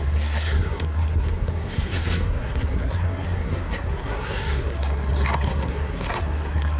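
Close-up eating sounds: biting and chewing into a cooked starfish's arm to get at the roe inside, with scattered small clicks and crunches. A steady low rumble runs underneath.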